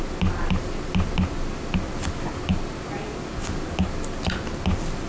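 Stylus tip tapping and clicking on a tablet's glass screen during handwriting: faint, irregular light clicks, about two or three a second.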